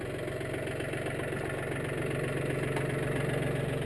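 John Deere compact utility tractor's diesel engine running at a steady speed, getting a little louder about two seconds in.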